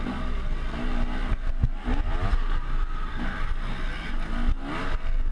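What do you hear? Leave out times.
Dirt bike engine revving up and down over and over under load on a steep climb.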